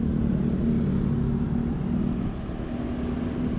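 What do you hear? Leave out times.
Motor vehicle engine running close by amid road noise.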